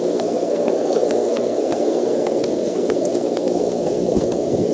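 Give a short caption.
Steady low rushing noise from the outdoor camera's microphone.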